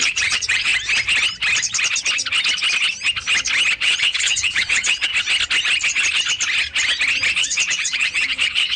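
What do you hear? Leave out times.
Yellow-vented bulbuls (terucukan) calling and chattering loudly in a dense, unbroken stream of rapid notes, with no pauses.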